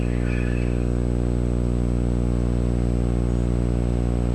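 A steady low electrical hum with a buzzy edge, unchanging in pitch and level.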